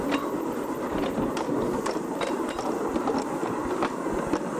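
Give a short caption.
Steel wheels rolling along railway track: a steady rumble with irregular clicks and knocks as the vehicle moves.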